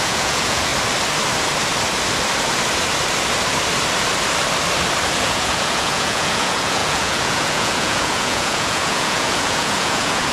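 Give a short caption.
Steady rush of water from a mountain stream running through a rocky gorge.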